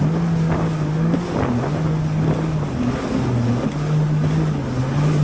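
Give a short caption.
Jet ski engine running under throttle.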